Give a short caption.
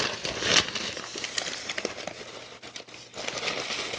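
Rustling, crackling handling noise of a phone's microphone rubbing and knocking against a surface as the phone is set down and shifted about, with many small clicks.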